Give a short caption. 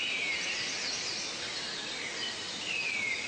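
Several birds calling at once over a steady outdoor hiss.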